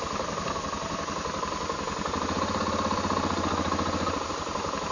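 Adventure motorbike's engine running faintly at low revs while riding along a dirt track, a steady low throb that grows a little louder for a couple of seconds midway.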